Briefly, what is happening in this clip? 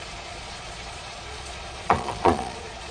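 Mushrooms and onions frying in a pan with a steady sizzle.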